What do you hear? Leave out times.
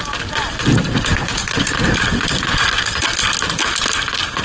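Paintball markers firing across the field in rapid, irregular strings of sharp cracks, with faint distant voices shouting.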